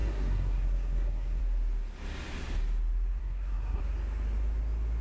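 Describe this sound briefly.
Hino 500 truck's diesel engine running with road noise, heard from inside the cab while driving.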